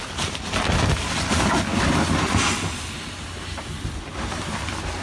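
Wind noise on the microphone: a rushing hiss with several short gusts, the strongest about a second in, easing off after the middle.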